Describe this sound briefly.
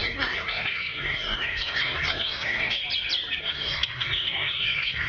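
White-rumped shama (murai batu) singing in a contest cage: a continuous, dense stream of quick whistles, trills and harsh notes, with other caged shamas singing over one another around it.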